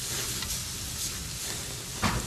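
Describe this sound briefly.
Tri-tip sizzling on the grate of a steel barrel smoker over direct fire, with three sharp knocks as a long wooden-handled tool moves the meat around on the grate.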